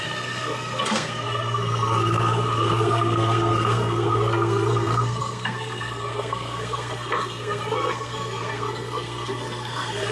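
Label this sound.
backhoe loader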